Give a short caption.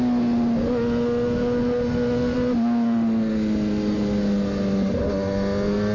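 Kawasaki ZX-10R's inline-four engine pulling at high revs, its pitch climbing and falling with the throttle and dipping sharply at several gear changes.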